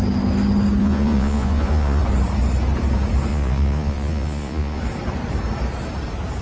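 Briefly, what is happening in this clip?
Road traffic crossing the railroad tracks.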